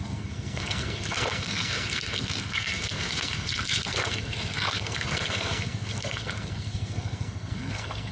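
Water splashing and sloshing as a person wades barefoot into a shallow, muddy pond, in a run of splashes from about half a second in until past halfway, fainter after that. A steady low hum lies underneath.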